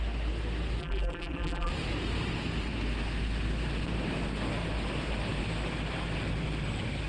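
Steady wind noise on the microphone: a low rumble under an even hiss of open-air ambience.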